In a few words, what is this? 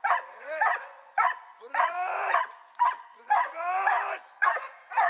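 dog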